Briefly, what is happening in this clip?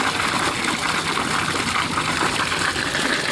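Steady rush and splatter of water pouring from the outlet pipe of a homemade pump driven by a washing-machine motor, with the pump running.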